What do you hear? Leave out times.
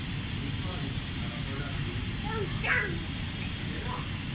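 A small child's brief, high-pitched squeals and vocal sounds, a few times.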